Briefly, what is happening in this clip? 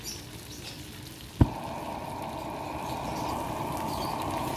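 Butter sizzling and spitting in a frying pan with chicken breasts frying in it, full of small crackles.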